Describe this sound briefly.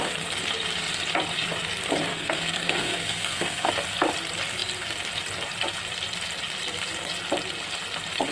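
Sliced shallots, green chillies and curry leaves sizzling steadily in sesame oil in a clay pot while being sautéed, with a wooden spatula now and then knocking and scraping against the pot's side as it stirs.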